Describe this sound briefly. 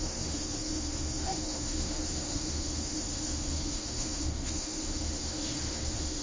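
Endoscopy equipment running: a steady hiss over a low, constant hum, unchanging throughout.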